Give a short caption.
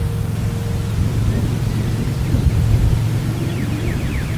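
Outdoor ambience with a steady low rumble.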